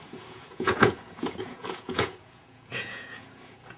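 Cardboard box being handled: a few short, sharp crinkly knocks and rustles of the cardboard in the first half.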